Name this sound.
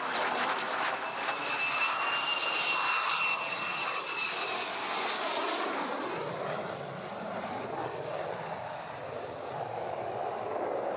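jet aircraft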